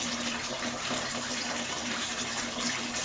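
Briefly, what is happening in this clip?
Water splashing and sloshing as live snails are rubbed and rinsed by hand in a plastic basin of water, over steadily running water.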